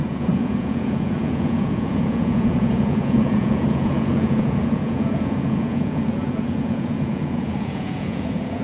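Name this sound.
bus engine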